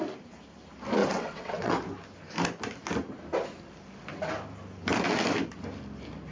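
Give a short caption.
Plastic packaging crinkling and rustling in a series of irregular bursts as a bonsai stock tree's root ball is unwrapped by hand.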